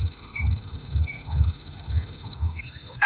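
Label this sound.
rooster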